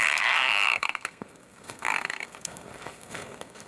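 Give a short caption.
A dead wooden pole scraping against tree bark as it is dragged between two trunks.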